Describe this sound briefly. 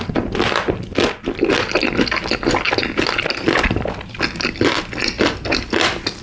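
Crunching and chewing of sauced Korean fried chicken drumsticks.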